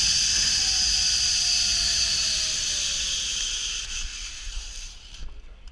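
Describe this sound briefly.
Zip-line trolley pulleys running along a steel cable: a loud hiss with a whine that rises in pitch as the rider speeds up and falls as he slows.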